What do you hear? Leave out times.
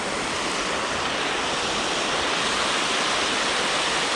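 Water pouring over a concrete weir, a steady rushing of white water.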